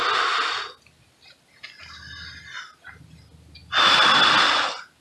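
A person blowing long breaths into a smoking tinder bundle to bring a friction-fire ember to flame: four blows with pauses between, the third the longest and loudest.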